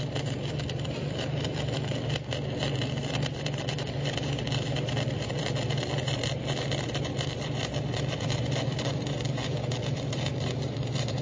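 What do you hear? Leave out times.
Stick welding arc crackling steadily, a continuous frying sound from the electrode burning, over a steady low hum.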